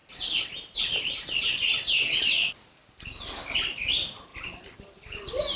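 Small birds chirping in quick runs of high notes, in several bouts with short pauses between them.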